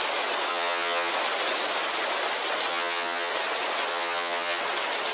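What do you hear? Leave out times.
Steady rain falling, an even hiss of many drops that holds at the same level throughout.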